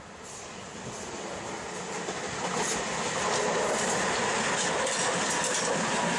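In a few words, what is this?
electric locomotive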